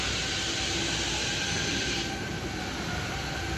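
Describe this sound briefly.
Steady low rumble and hiss of factory-hall background noise, with a few faint steady tones through it.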